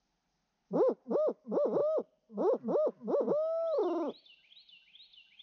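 A hand-blown owl hooter (turkey locator call) giving a barred owl's 'who cooks for you, who cooks for you-all' hoot: two sets of quick rising-and-falling hoots, the last drawn out and falling off at the end. It is the kind of loud owl call turkey hunters blow to make gobblers shock-gobble and give away where they are. Faint repeated high notes follow.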